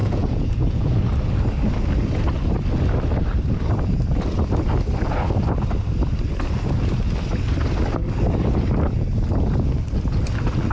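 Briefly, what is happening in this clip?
Mountain bike descending a dirt trail, heard from the rider's point-of-view camera: wind buffeting the microphone and tyres rolling over the ground, with frequent knocks and rattles from the bike over bumps.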